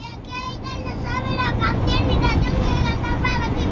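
Low road and engine rumble inside a moving motorhome, growing louder about a second in, with a young child's very high-pitched voice calling out in short broken phrases from the back.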